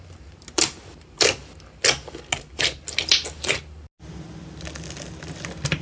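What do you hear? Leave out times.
Slime being handled in three parts.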